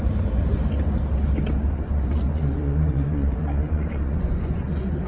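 Steady low rumble of a car's engine idling, heard from inside the cabin, with soft chewing of pizza over it.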